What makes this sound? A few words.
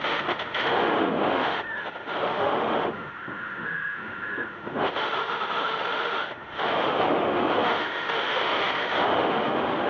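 wind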